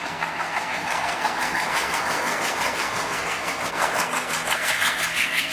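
A WDM-3A diesel-electric locomotive running past close by, then its passenger coaches. Loud rushing rail noise with a fast, even wheel clatter that grows louder over the last couple of seconds.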